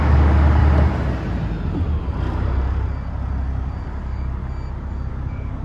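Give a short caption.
Paccar MX 460 six-cylinder diesel of a DAF XF105 truck idling steadily at standstill, heard from inside the cab.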